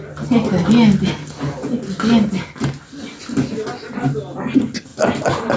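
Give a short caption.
Small dog growling in play while it mouths a man's hand.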